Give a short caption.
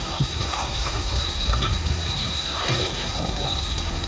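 Steady low rumble with faint water sounds around a small boat at sea, and a few faint voices now and then.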